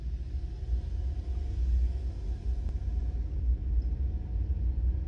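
Low rumble of a Suzuki Grand Vitara heard from inside the cabin as it pulls away from a stop and gathers speed, growing slightly louder.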